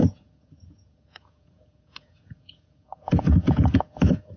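Typing on a computer keyboard: a couple of keystrokes at the start, a pause with a few faint clicks, then a quick run of keystrokes near the end.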